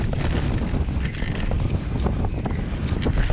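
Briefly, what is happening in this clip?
Wind buffeting the mic of a bike-mounted action camera during a fast mountain-bike descent, over a steady rumble of tyres on dirt and gravel and frequent clatters and knocks from the Transition TR500 downhill bike over rough ground.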